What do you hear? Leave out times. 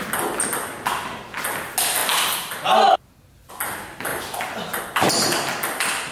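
Table tennis rallies: the ball clicking in quick alternation off the bats and the table, with short pauses between points.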